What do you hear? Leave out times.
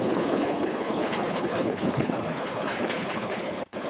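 InterCity 125 (HST) running past at speed: the wheels clatter over the rail joints under a loud rush of air.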